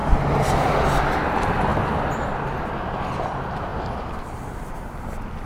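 Street traffic: a passing car's tyre and engine noise, loudest about half a second in and then slowly fading.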